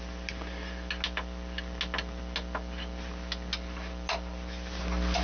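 Sony STR-DE925 stereo receiver, powered on and working with its rear amplifier disconnected, being switched through its functions: a string of small irregular clicks from its buttons and relays, one louder about four seconds in, over a steady mains hum that grows louder near the end.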